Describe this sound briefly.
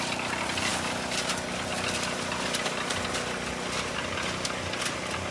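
Small generator engine running steadily while a portable cement mixer's drum turns, with scattered scrapes and clatter from concrete mix being shovelled and tumbled in the drum.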